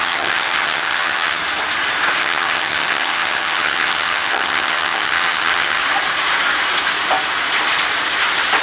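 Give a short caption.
Sand washing plant machinery running: rotary trommel screen, bucket-wheel sand washer and belt conveyor, heard as a steady clattering, rushing noise with occasional sharp clicks.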